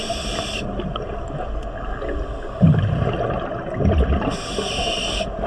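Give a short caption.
Scuba diver breathing through a regulator underwater.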